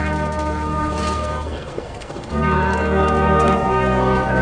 København K, København, Danemark - Orchestra
Danish orchestra in the street, Zoom H6
København K, Denmark, 15 December 2016